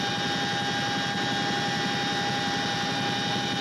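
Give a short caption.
CH-47 Chinook helicopter in flight, heard from inside its cabin with the rear ramp open: a loud, steady rumble of engines and rotors with a steady high-pitched whine over it.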